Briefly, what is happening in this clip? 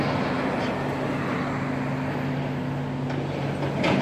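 Heavy diesel engines running steadily, an excavator working a demolition site and trucks in the road traffic, with a couple of sharp bangs.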